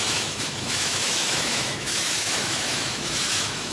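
Thin plastic trash bag liners rustling and crinkling as they are handled, in several uneven stretches of a second or so each.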